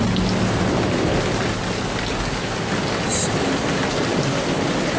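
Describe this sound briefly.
Heavy rain falling, a dense steady hiss heard from inside a moving car, with a few faint ticks of drops.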